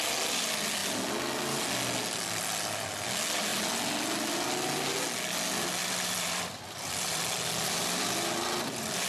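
Several demolition derby car engines running and revving at once through open, hood-mounted exhausts, the revs rising and falling over and over as the cars push against each other; loud throughout, with a brief dip about seven seconds in.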